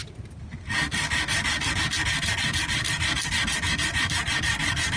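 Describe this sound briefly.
Oiled 150-grit sandpaper rubbed by hand along a steel knife blade's clip, in rapid, even back-and-forth strokes.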